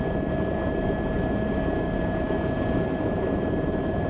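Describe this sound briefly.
Turbine helicopter hovering low to the ground, a steady turbine whine over the rotor and engine noise.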